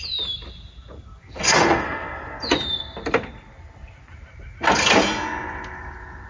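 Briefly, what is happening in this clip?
Starter solenoid of a John Deere LA120 riding mower clicking and clunking as the key is turned, without the engine cranking. Two loud clunks with a short ringing tail.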